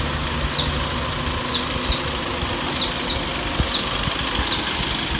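Outdoor background with a steady low hum under an even hiss, and short high chirps that repeat irregularly about twice a second.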